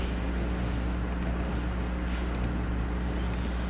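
Steady low electrical hum of the recording background, with a few faint computer-mouse clicks, some in quick pairs, as menu items are chosen.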